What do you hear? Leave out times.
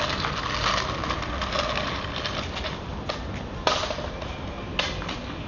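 Steady outdoor background noise, a hiss with no words in it.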